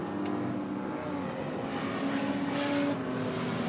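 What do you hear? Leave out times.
A field of V6 enduro race cars running in a pack, many engines sounding at once and rising and falling in pitch as the drivers get on and off the throttle through the turns.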